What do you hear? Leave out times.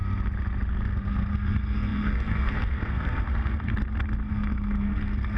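Motorcycle engine running at a steady cruising speed, heard from on board, its pitch drifting slowly up and down with the throttle.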